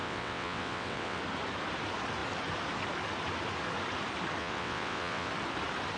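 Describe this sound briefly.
Small rocky mountain stream running over low cascades: a steady rush of water.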